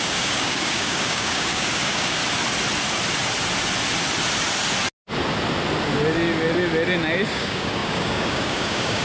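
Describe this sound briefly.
Large waterfall cascading down rock ledges in several streams: a steady, even rush of water.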